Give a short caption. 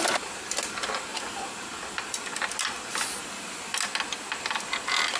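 Irregular clicks and light clatter of a diecast front-loader garbage truck model's forks and a toy dumpster being worked by hand, the forks lifting and tipping the dumpster.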